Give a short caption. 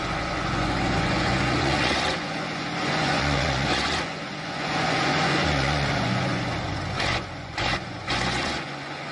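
Tractor engine running, its pitch rising and falling as it revs up and down.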